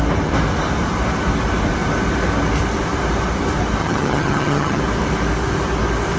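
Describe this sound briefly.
Chichibu Railway electric train running along the line, heard from inside the front car behind the cab: a steady rumble of wheels on rail, with a faint motor whine that slowly rises in pitch as the train gathers speed.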